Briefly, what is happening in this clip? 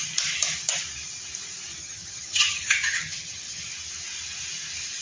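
An eggshell being tapped with the blade of a kitchen knife, a quick series of light clicks.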